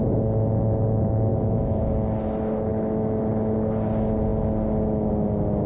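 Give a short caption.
Paramotor engine and propeller running steadily at power.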